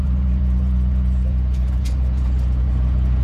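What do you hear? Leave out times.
Diesel pickup truck heard from inside the cab while driving on a gravel road: a steady low engine drone with tyre and road noise.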